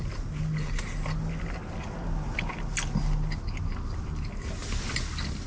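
A person chewing a mouthful of pretzel-bun bacon cheeseburger close to the microphone: wet mouth clicks and smacks, with low closed-mouth hums in between.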